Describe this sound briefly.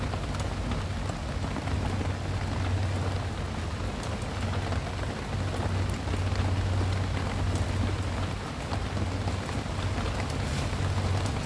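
Steady rain falling on a rooftop garden, an even hiss with scattered separate drop ticks, over a low steady rumble.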